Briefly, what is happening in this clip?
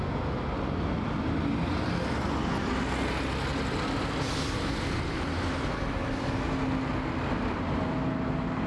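Diesel buses running in city-street traffic, a steady engine hum whose pitch wavers as they move off and pass.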